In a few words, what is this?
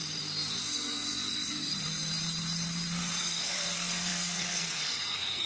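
angle grinder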